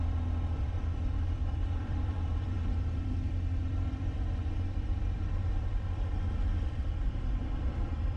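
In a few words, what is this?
motorcycle engine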